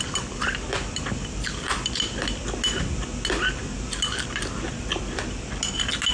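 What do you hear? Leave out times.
Metal spoon clinking and scraping against a glass bowl, mixed with close-up crunching and chewing of frozen sesame-seed food.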